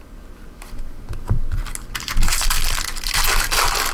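Foil wrapper of a 2013 Bowman Chrome trading-card pack being torn open and crinkled, in two loud crackling bursts in the second half, after a few faint clicks.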